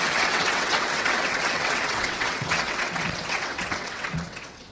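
Congregation applauding, the clapping thinning out and dying away near the end.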